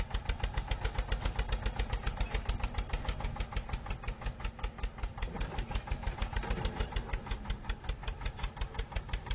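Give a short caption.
Small engine of a miniature ride-on tractor running with a rapid, even putter.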